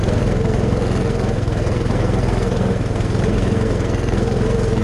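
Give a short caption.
Coleman Mini Bike 200's small single-cylinder four-stroke engine running steadily while the bike is ridden, at a fairly constant throttle.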